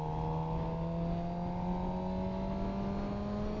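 Sportbike engine running under a steady light pull, its pitch rising slowly and evenly as the bike gathers speed.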